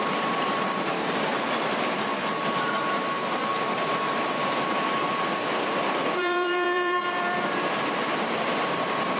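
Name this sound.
gas burner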